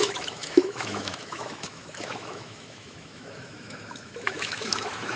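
Scattered rustles and clicks of fish being handled in a thin plastic bag, then a hand swishing in a bucket of water near the end.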